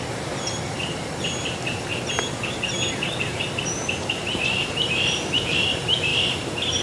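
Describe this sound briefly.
Birds chirping outdoors.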